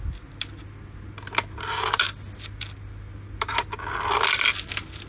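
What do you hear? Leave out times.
Steel screws sliding down a plastic gravity sorting box and dropping through its size openings, with metallic clinks and rattles.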